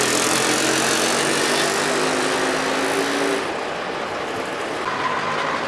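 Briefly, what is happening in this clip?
Old trucks and other traffic driving past one after another, each engine growing louder and fading as it goes by, with engine notes that rise and fall.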